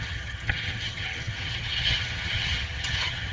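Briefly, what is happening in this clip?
DPS skis hissing through powder snow in a series of turns.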